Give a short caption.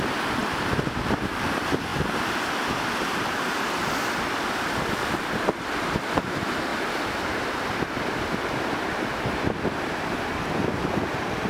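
Pineios River in flood rushing and churning past the bridge piers, a steady loud rush of turbulent water, with wind buffeting the microphone.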